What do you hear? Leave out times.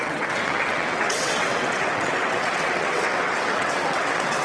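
Steady applause from the hall, with scattered sharp clicks of table tennis balls being played at the tables around.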